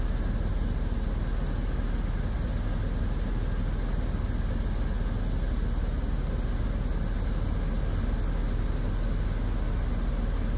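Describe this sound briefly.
Tour helicopter in flight: a loud, steady, deep drone of engine and rotor noise with no change throughout.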